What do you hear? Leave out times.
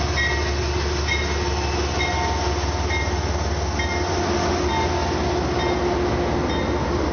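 Amtrak passenger train led by a GE Genesis diesel locomotive passing at speed: a steady rumble of diesel and wheels on rail.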